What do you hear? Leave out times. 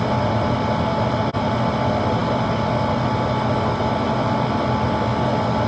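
Steady room noise.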